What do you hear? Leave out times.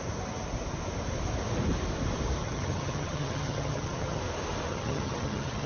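Water rushing and churning through the open sluices of a canal lock gate as the lock chamber fills, a steady loud rush. Gusts of wind buffet the microphone now and then.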